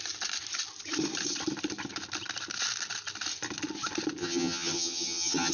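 Several chickens pecking grain from a plastic plate: a rapid, uneven tapping of beaks on the plastic, with soft low clucking coming and going.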